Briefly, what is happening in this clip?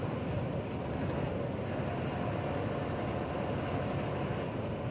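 Truck engine running with road noise, heard from inside the cab; a steady, loud drone.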